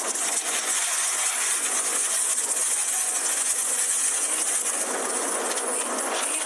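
Water rushing and spraying as an amphibious bus ploughs into the river and pushes a bow wave, a steady hiss of spray.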